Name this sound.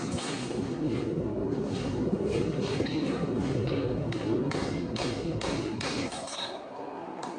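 hammer on anvil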